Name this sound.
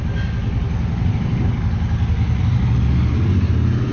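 car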